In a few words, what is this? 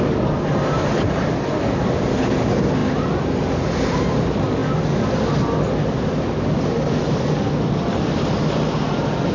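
yacht engine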